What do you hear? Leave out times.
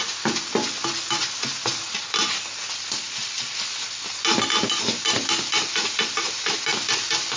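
Black plastic slotted spatula stirring and scraping scrambled eggs and tomatoes in a non-stick frying pan, a string of quick irregular clicks and scrapes over a light sizzle.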